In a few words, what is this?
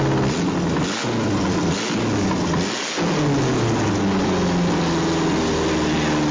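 car engine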